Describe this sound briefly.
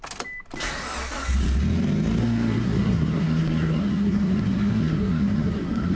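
Mitsubishi Lancer Evolution IX's turbocharged 4G63 four-cylinder being started from inside the cabin.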